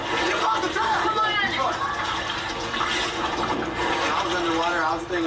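Water sloshing and splashing in a stunt tank as contestants climb out, under a voice from the played TV clip.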